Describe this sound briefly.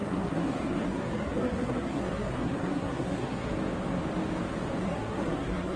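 Steady drone of ship engines at sea: a constant low hum over a wash of wind and water noise, unchanging throughout.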